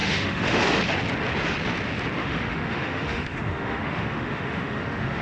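Heavy, steady wind rush on a rider's clip-on microphone while riding a motorcycle at road speed, with the motorcycle's engine and tyre noise underneath.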